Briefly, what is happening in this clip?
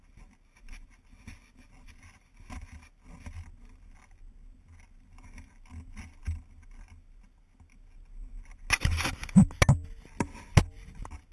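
Walking noise from a handheld camera pole: footsteps on a dirt trail with steady rubbing and scraping of the pole mount.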